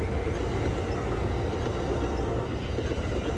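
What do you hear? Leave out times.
Amtrak passenger train passing close by with a heavy, steady rumble and rail noise.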